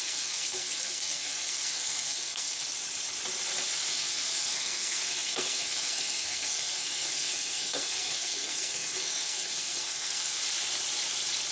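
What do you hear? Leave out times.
Breaded chicken pieces deep-frying in hot oil on medium heat: a steady bubbling sizzle. About five sharp clicks of metal tongs stand out as the pieces are turned over.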